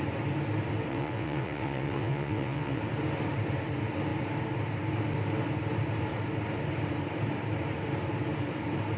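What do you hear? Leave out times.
Steady hum and rush of air from a blower fan running without change.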